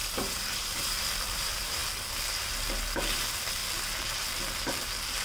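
Green chillies and grated ginger sizzling in hot groundnut oil with cumin seeds while being stirred in a nonstick pan, with a few soft clicks of the silicone spatula against the pan.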